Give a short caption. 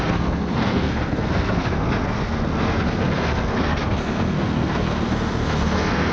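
Go-kart engine running hard, heard from an onboard camera on the kart, its pitch rising and falling with the throttle through the corners, with some wind noise over it.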